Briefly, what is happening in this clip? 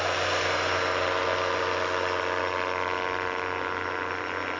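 Suzuki G13BB four-cylinder car engine on an Eagle ultralight trike, driving its pusher propeller.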